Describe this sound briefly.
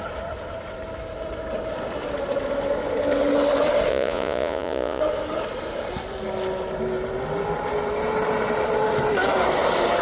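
Brushless electric motor of a Traxxas M41 RC speedboat whining as it runs on the water.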